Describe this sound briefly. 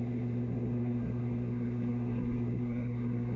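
Steady low electrical hum of reef-tank pumps, heard underwater through the camera housing.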